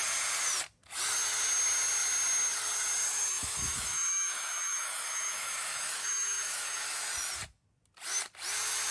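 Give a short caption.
Bosch HDH181 18V brushed cordless hammer drill/driver running free with no bit or load, worked in repeated trigger pulls.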